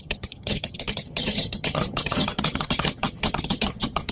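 Sperm whale clicks picked up underwater by a hydrophone: many sharp clicks a second, irregularly spaced, the kind of click trains sperm whales use as codas to communicate within the group.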